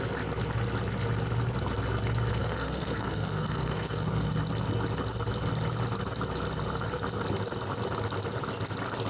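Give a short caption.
Pork and mustard-leaf curry bubbling as it simmers in a wok: a steady watery hiss with fine popping throughout.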